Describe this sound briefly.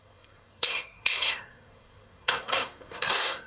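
Metal serving utensil clinking against a plate and an aluminium pot: about ten sharp, ringing clinks, some in quick runs of two or three.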